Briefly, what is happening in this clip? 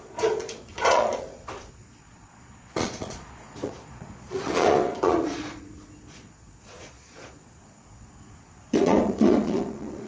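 Intermittent clunks, knocks and scrapes of the Cub Cadet 126's steel rear fender body being worked loose and lifted off the tractor.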